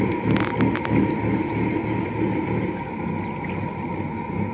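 A steady mechanical hum with a faint high whine over it, and a few light clicks about half a second to a second in.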